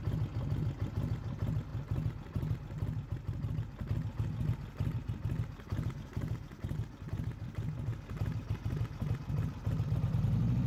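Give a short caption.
A 2001 Harley-Davidson V-twin idles with an uneven, pulsing beat, and its cams are audible in the idle.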